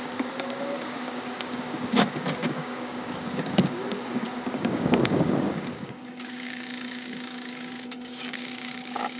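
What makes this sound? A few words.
scrubbing metal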